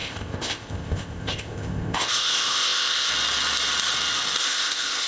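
A low steady hum, then about two seconds in a MIG welding arc strikes and runs with a steady hiss and a little crackle: an ESAB Rebel EMP 235ic pushed into spray transfer with .035 wire at 500 inches a minute and 29 volts, under 90/10 argon-CO2 gas.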